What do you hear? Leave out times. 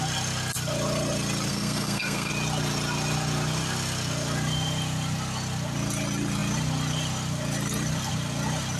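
Groundhog KH14G mini excavator's engine running steadily while the boom works, with a scattering of sharp clinks and knocks from the attachment among the brush.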